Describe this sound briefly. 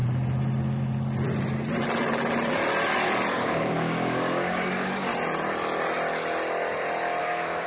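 Drag-racing Chevy S-10 pickup's engine running steadily at the starting line.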